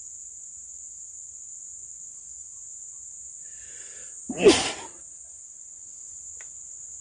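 Steady high-pitched chorus of insects in the forest, with one loud sneeze from a person about four and a half seconds in, after a short breath in.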